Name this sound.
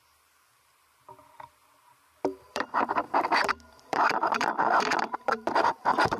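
skis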